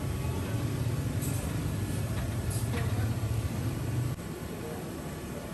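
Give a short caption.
Samosas frying in a large karahi of hot oil: a steady sizzle.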